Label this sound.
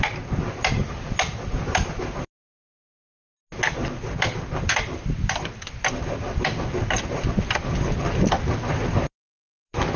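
knocking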